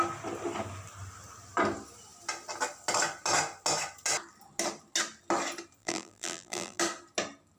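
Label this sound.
cooking utensils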